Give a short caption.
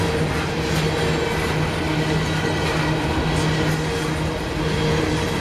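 A CSX freight train of open-top hopper cars rolling steadily past: a continuous rumble and rattle of the cars, with wheels clicking over the rail joints.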